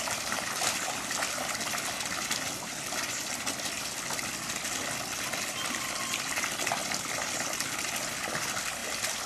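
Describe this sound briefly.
Steady gushing and splashing of water in a small concrete pool as Asian small-clawed otters swim and play in it.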